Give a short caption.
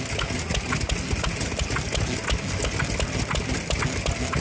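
Old Japanese single-cylinder farm stationary engines (nōhatsu) idling, with a steady, rapid beat of firing strokes.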